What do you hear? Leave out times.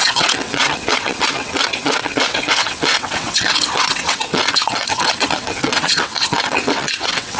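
Close-miked chewing of a mouthful of tobiko (flying fish roe) in peanut sauce: a dense, continuous run of rapid small clicks and pops with wet mouth sounds.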